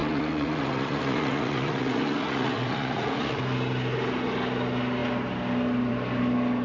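Small helicopter flying past, its engine and rotor making a steady drone with a slight waver in pitch.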